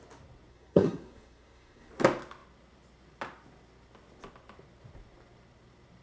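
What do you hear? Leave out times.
Cardboard box being opened and handled by hand, its flaps folding back, with a series of sharp knocks and rustles.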